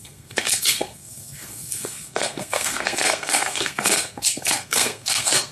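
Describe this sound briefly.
Plastic packaging pouch holding a USB cable crinkling as it is handled, in a long run of sharp crackles with a few short pauses.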